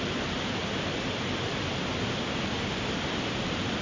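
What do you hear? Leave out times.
Steady rush of water falling over a tiered rock waterfall into a shallow rocky creek, an even, unchanging roar.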